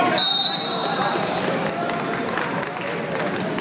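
A referee's whistle blown once, a steady high note lasting about a second, over gym crowd chatter and a few knocks.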